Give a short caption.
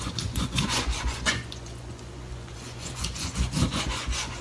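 Chef's knife slicing through raw chicken thigh and scraping on a cutting board, in four spells of quick strokes with short pauses between.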